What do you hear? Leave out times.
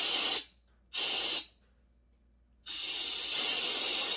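Compressed air from a blow gun hissing through the cleaned-out muffler of a Stihl TS350 Super cut-off saw: two short blasts.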